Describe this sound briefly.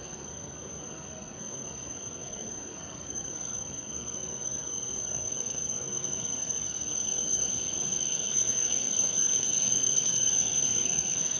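E7 series Shinkansen train pulling into the platform: its rumble grows steadily louder as it approaches and runs past.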